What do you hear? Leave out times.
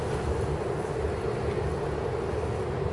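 Steady low rumble of background noise with a constant hum.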